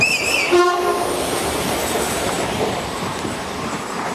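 Electric commuter trains passing through the station with a steady rumble. About a second in, a train gives a short horn blast, just after a brief warbling high tone. The rumble eases off toward the end.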